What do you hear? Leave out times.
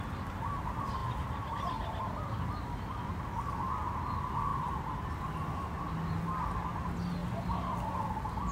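Birds chirping and twittering.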